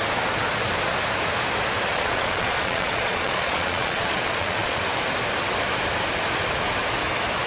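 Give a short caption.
Yudaki Falls, a wide cascade of water sliding and tumbling down a steep rock face, giving a steady, even rushing sound that does not change.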